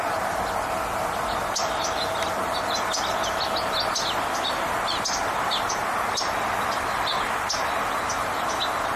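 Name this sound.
bird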